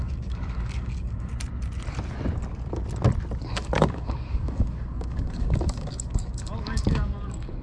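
Steady wind rumble on the microphone, with scattered light clicks and knocks from handling a fishing rod, reel and paddle aboard a kayak.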